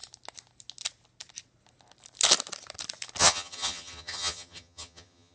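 Foil wrapper of an Upper Deck Trilogy hockey card pack crinkling and being torn open by hand, with many small crackles and two louder rips about two and a half and three and a half seconds in.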